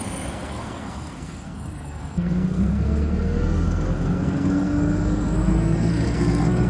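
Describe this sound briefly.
Wright StreetLite single-deck bus's diesel engine heard from inside the saloon, pulling away and accelerating, its note rising and falling as it changes up through the gears.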